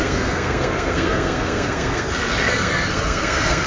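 Steady rumble of wind on the microphone, with ocean surf breaking along the sea wall.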